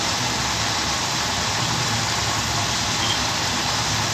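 Raw beef pieces sizzling steadily in hot oil and spice paste in a cooking pot, just after going into the masala.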